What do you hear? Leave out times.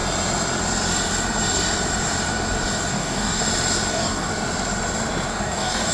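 Helicopter running on the ground with its turbine engine and main rotor turning.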